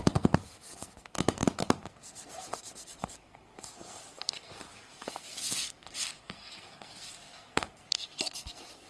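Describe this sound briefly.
A British Shorthair kitten's claws ticking and scrabbling on a shiny plastic backdrop sheet, in rapid crackling clusters with short pauses between.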